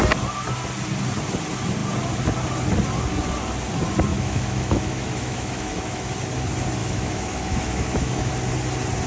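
Twin Evinrude outboard motors running at a steady cruise, a continuous drone with the rush of water and wind around the boat.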